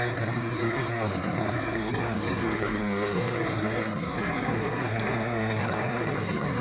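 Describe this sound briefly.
Loud, steady engine-like noise made of many layered pitches that waver up and down.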